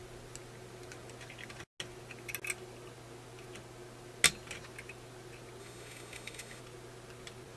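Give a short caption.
Small clicks and taps of a soldering tool and capacitor leads against a metal terminal strip under a radio chassis.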